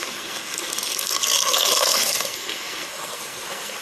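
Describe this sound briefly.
Water poured from a wooden scoop in a thin stream into a wooden bowl of flour.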